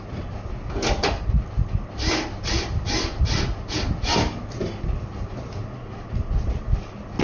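Handling sounds of PC-building work: a scatter of light clicks and knocks, then one louder knock near the end as a cordless screwdriver is set down on the motherboard box.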